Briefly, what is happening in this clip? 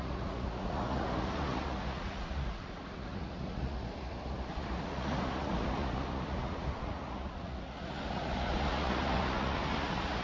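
Small waves breaking and washing up a stony, weed-covered beach.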